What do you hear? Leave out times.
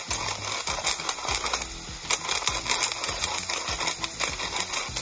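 Chopped onion and garlic sizzling in olive oil in a cast iron skillet, with a brass pepper mill being turned over the pan.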